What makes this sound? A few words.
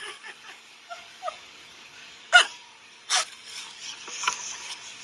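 dog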